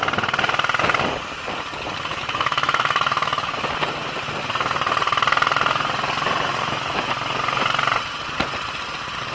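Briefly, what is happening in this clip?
Royal Enfield single-cylinder motorcycle engine running as the bike is ridden downhill on a rough mountain road, heard from on the bike; the sound swells louder and eases off several times.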